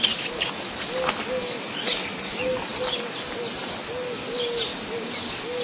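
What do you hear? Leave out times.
Outdoor birdsong.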